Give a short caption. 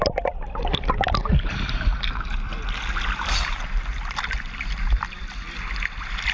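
Water splashing and sloshing around a small fishing boat.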